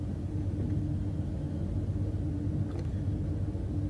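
Steady low background rumble with a faint even hum.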